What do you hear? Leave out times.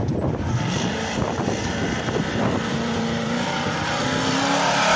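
Trophy-truck race engines.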